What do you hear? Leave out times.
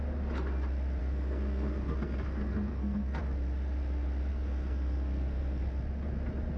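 Tracked excavator's diesel engine running under load, a deep steady drone with a hydraulic whine that comes and goes and shifts pitch as the boom, bucket and slew are worked. A few sharp knocks and cracks, about three in all, from the bucket digging into stony soil.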